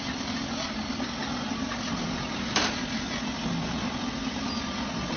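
Paint spray gun hissing over the steady hum of the air compressor that drives it, with one sharp click near the middle.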